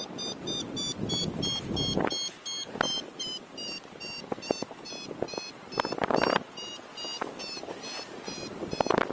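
Paragliding variometer beeping rapidly, about four to five short high beeps a second, the climb tone that signals the glider is rising in a thermal; the pitch steps down a little about four seconds in. Gusts of wind rush over the microphone about two, six and nine seconds in.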